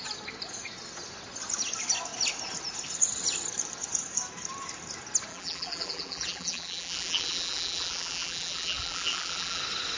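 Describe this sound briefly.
Rainforest ambience of insects and birds.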